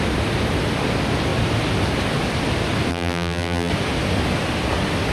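Steady rushing of a canyon stream, a continuous even hiss of flowing water.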